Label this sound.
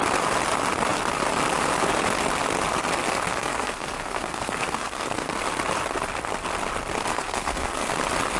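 rain and airliner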